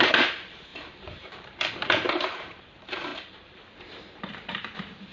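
Handling noise: rustling and clattering as electrical cords and wires are pulled about on a cluttered workbench, in a few short bursts near the start, about one and a half seconds in and about two and a half seconds in, then softer small clicks.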